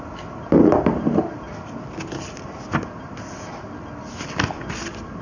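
Plastic LEGO bricks handled and set down on a tabletop: a quick cluster of sharp clicks and knocks about half a second in, then a few lighter clicks.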